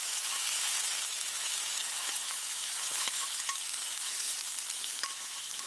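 Ground beef sizzling steadily in a cast-iron skillet, with a few light clicks of a fork against the pan as the meat is chopped up.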